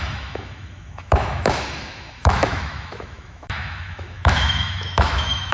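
A basketball being dribbled on an indoor gym court: about seven hard, uneven bounces with a short gap in the middle, each one echoing through the large hall.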